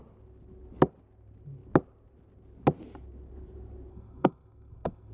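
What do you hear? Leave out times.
Gransfors Bruks small forest axe chopping into a small tree trunk with short one-handed swings.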